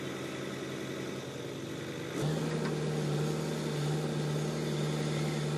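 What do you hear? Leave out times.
Heavy diesel engine running steadily near idle.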